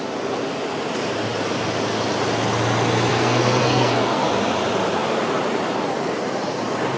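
Single-deck city bus's diesel engine as the bus pulls past close by, its low engine note building to a peak about two and a half to three and a half seconds in and then fading as it moves off, over the steady noise of a busy bus interchange.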